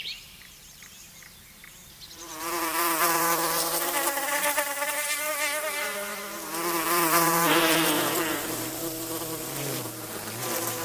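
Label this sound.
flying insect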